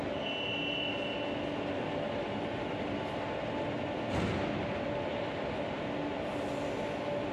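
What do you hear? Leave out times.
Madrid Metro 8400-series train standing at the platform after braking to a stop, its onboard equipment giving a steady hum.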